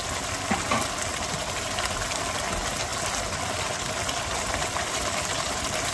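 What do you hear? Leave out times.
Semi-gravy mutton curry bubbling and simmering in a large pan, a steady hiss of bubbling liquid, with a few light knocks.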